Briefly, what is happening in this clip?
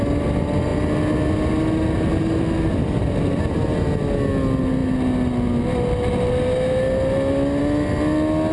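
Superbike engine at high revs heard onboard, its note climbing through the gears and dropping at the shifts.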